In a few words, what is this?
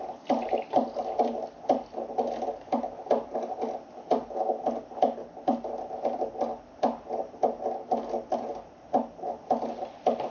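espresso machine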